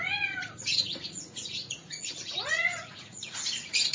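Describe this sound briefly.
Lovebirds calling: repeated short, arched high chirps mixed with harsh, buzzy chattering bursts, coming in clusters with short gaps.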